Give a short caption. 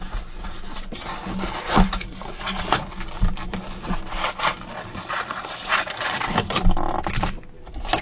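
Plastic wrap being torn and crinkled off a cardboard box of trading cards, and the box pulled open.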